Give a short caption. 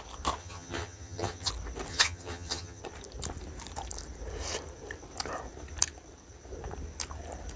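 Close-up eating sounds of mutton curry and rice eaten by hand.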